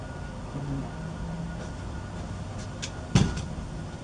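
A single sharp knock about three and a half seconds in, over a steady low background rumble.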